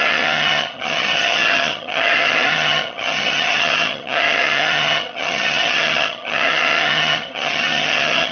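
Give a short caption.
Veniibot N1 robot vacuum's base station running its mop-pad self-cleaning cycle.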